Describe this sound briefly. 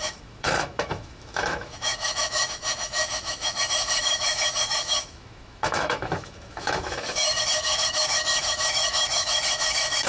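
Black sesame seeds scraped and rubbed against a pan or bowl: a few irregular scrapes early on.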